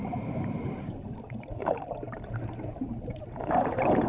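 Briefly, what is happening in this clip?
Scuba diver breathing through a regulator underwater.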